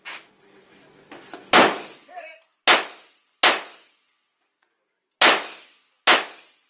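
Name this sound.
rifle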